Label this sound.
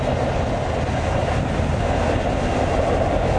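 steam vent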